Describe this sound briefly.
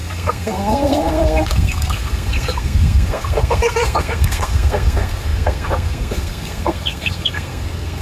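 Hens and roosters clucking and calling, with a few louder squawks spread through, over a steady low rumble.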